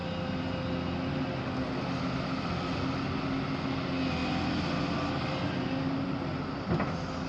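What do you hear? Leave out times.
Volvo excavator's diesel engine running steadily under work.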